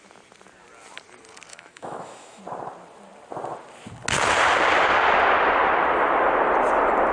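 Bangalore torpedo detonating: a single sudden sharp blast about four seconds in, followed by a long rolling rumble that slowly fades. The charge is blasting a breach lane through a concertina-wire obstacle.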